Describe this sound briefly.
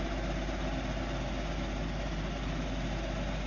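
Klöckner KS 3012 vibrating screening machine running under load, with silicon carbide rattling across its wire-mesh screen deck: a loud, steady mechanical drone with a strong low hum.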